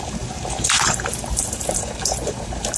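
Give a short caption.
A stainless steel pot of water at a gentle boil, parboiling beef bones and flank.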